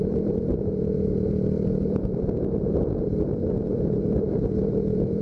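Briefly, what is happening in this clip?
Yamaha Factor 150 motorcycle's single-cylinder four-stroke engine running at a steady cruise, heard from the rider's seat through the camera's own microphone, its pitch holding even throughout.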